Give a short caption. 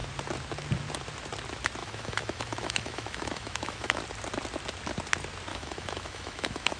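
Rain falling on a Coleman dome tent, heard from inside: many irregular sharp drop taps over a steady hiss.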